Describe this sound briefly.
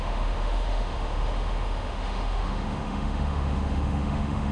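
Motor vehicle engine running amid street traffic noise.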